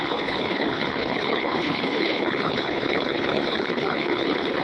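SYM VF3i scooter's single-cylinder engine and exhaust running steadily while riding at speed, mixed with wind and road rush on a camera mounted low beside the exhaust.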